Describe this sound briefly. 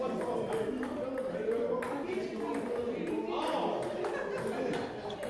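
Table tennis balls clicking off bats and tables, with overlapping rallies at several tables giving a continuous, irregular patter of hits. Voices chatter underneath.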